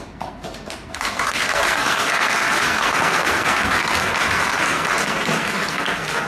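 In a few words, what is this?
audience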